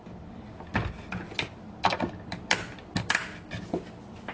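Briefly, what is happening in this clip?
Chef's knife cutting onion and cabbage on a wooden cutting board.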